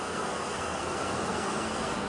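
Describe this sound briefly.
Large generator set's engine running steadily.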